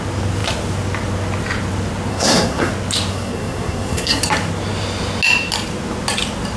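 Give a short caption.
Eating sounds: food taken by hand from plastic and glass bowls, with irregular clinks and taps of dishes and a spoon and some chewing.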